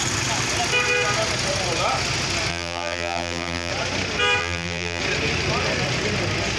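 Two short vehicle horn toots, about half a second in and again about halfway through, over a crowd of marchers talking and a steady low street rumble.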